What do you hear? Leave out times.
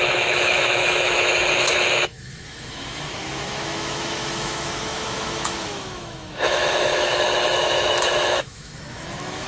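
Grundig portable AM radio giving steady static with faint whistles gliding in pitch as it picks up a homemade Tesla coil driver running near 1.25 MHz in the AM band.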